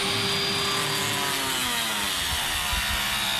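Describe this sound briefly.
Angle grinder working steel.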